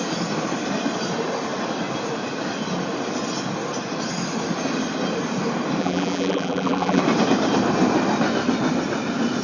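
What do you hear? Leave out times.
Empty Florida East Coast Railway intermodal freight cars (double-stack container cars and trailers) rolling steadily past, their wheels rumbling and clacking on the rails. Several times the wheels give brief high-pitched flange squeals.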